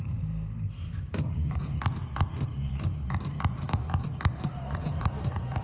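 Beatboxing into a handheld microphone: a continuous low humming bass with sharp percussive clicks over it, the clicks coming in about a second in and then several times a second.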